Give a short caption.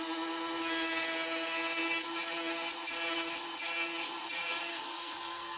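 Granberg 12-volt chain grinder's small electric motor running at a steady pitch.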